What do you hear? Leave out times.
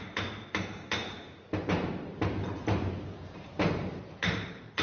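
Hand hammer striking the centrifugal pump's V-belt pulley and shaft, knocking the pulley off without a puller.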